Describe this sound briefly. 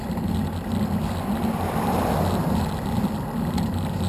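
Steady low rumbling wind noise buffeting an action camera's microphone as it moves along the road.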